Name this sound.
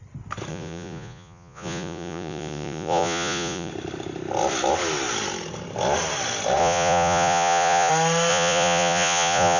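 chainsaw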